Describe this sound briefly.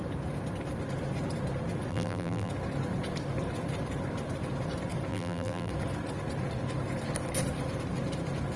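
Metal spoon stirring beef curry in a nonstick frying pan.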